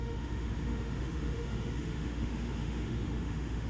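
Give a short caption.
Mountain stream rushing and splashing over rocks, a loud steady rush of water.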